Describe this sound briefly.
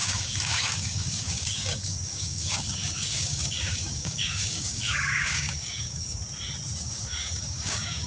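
Rustling and crinkling as a blue plastic bag is handled, with scuffs and steps in dry leaf litter. A steady high-pitched whine runs underneath.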